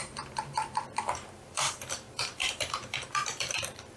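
Typing on a computer keyboard: a quick, irregular run of key clicks, with one louder keystroke a little under two seconds in and a faster flurry near the end.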